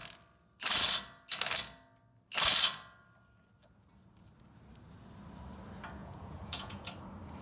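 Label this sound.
ratchet wrench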